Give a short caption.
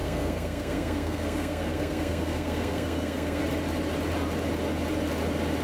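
Cabin sound of a Scania N250UD double-decker bus with a ZF automatic gearbox on the move: a steady drone of the engine under the hum of the air-conditioning unit, which largely covers the engine.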